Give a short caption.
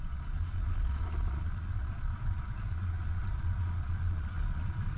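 Small-block V8 pickup engine idling steadily, close up, with the pulling sled's tractor engine running alongside.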